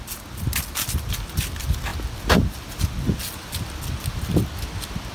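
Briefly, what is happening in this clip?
Footsteps of a person and a dog walking a dirt trail covered in dry fallen leaves.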